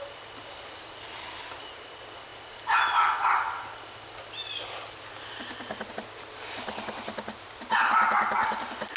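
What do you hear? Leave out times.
An animal calling repeatedly.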